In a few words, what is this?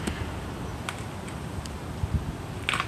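handling noise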